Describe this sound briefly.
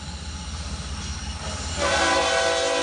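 Diesel freight train approaching, its rumble growing louder.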